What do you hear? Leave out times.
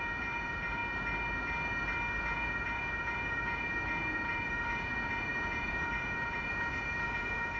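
Railroad crossing warning bells start ringing as the crossing signals activate, a steady repeating ring struck over and over.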